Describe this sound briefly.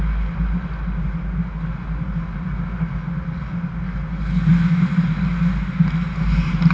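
Ice hockey rink sounds over a steady low hum: occasional sharp knocks of sticks and puck and skate scrapes.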